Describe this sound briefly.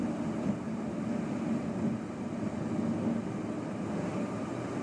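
Steady rumble of a car driving at highway speed, heard from inside the cabin: tyre and engine noise.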